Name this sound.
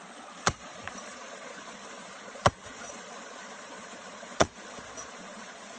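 mattock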